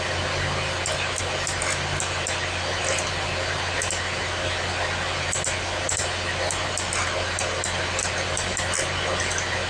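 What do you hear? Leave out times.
Computer mouse clicking: irregular sharp clicks, often in quick pairs, over a faint steady low hum.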